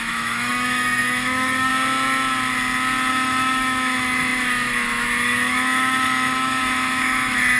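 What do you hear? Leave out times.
Polaris snowmobile engine running at steady high revs while climbing through deep snow.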